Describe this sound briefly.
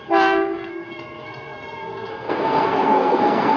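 Level crossing warning bells ringing continuously.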